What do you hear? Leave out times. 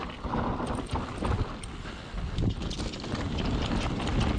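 Mountain bike descending fast on steep, dry, rough singletrack: a continuous clatter of tyres over dirt, rocks and roots, with a steady low rumble and irregular knocks from the bike rattling over the bumps.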